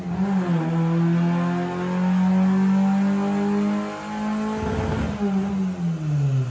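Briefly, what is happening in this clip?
Fiat Uno 1.6R's naturally aspirated 1.6-litre four-cylinder, fitted with a Bravo 288 camshaft and a straight-through exhaust, running under load on a chassis dynamometer during a power pull.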